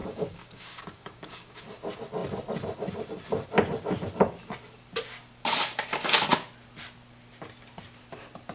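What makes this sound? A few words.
handling noise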